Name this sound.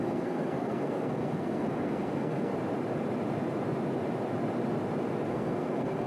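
aircraft cabin noise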